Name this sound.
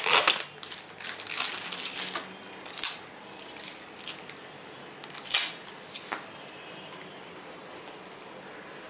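plastic wrap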